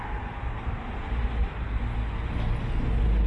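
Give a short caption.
Street traffic: vehicles pass one after another, swelling and fading. The loudest pass.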